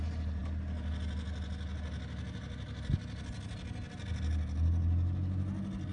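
Vehicle engine running steadily at low revs while crawling along in a slow convoy, a low drone that swells briefly about two-thirds of the way through. A single sharp knock sounds near the middle.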